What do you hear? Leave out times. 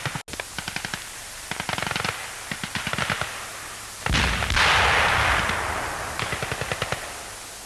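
Battle sound.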